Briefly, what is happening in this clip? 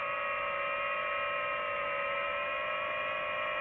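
Quadcopter drone motors and propellers running with a steady whine.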